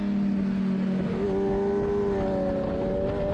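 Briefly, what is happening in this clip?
2014 Kawasaki ZX-10R's inline-four engine at full track pace with wind rush: it accelerates through the gears, its pitch climbing with short drops at each upshift.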